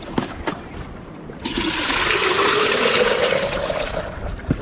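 Milk squirting from a hand-milked teat into a plastic jug: a hissing stream starting about one and a half seconds in and lasting nearly three seconds, with a tone underneath that rises steadily in pitch. Two light knocks come before it.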